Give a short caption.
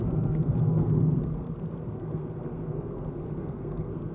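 A car's engine and tyre noise heard from inside the cabin while driving a winding road.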